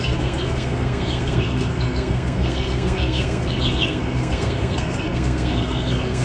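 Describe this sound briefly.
A flock of young chicks peeping continuously, many short high cheeps overlapping, over a steady low hum.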